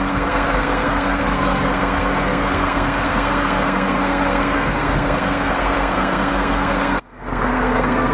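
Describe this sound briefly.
Armored vehicle engine idling steadily, a low even hum with a fast low pulse beneath it.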